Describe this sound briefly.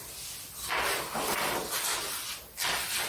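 Paper being handled and shuffled on a table.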